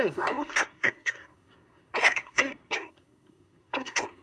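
A giant panda's wavering, warbling bleat trails off at the very start. It is followed by three quick groups of short, high squeaky calls with near silence between them.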